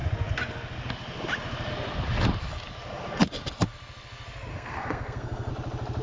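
KTM 390 Adventure's single-cylinder engine running at low revs, easing off around four seconds in and picking back up about a second later. A few sharp knocks sound between about two and a half and four seconds in.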